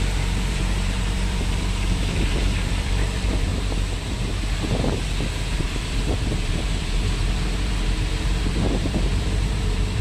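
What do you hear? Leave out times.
Auto-rickshaw's small engine running steadily while driving, heard from inside the open cab.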